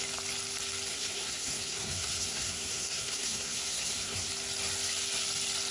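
Minced meat with chopped garlic and onion sizzling in hot oil in a nonstick pot, stirred with a silicone spatula; an even frying hiss throughout, over a faint steady hum.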